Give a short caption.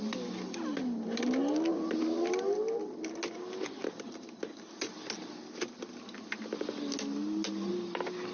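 Sharp plastic clicks and snaps, many scattered through, as the palmrest clips of an HP ProBook 430 G4 are pried loose with a plastic opening pick. A faint wavering tone that glides up and down runs underneath.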